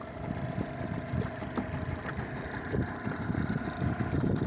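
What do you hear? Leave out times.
Small boat's outboard motor running steadily while crossing choppy river water.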